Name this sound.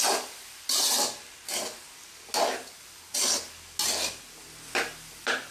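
spoon in pot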